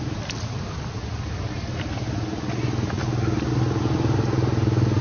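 An engine running with a steady, fast-pulsing hum that grows louder from about halfway through.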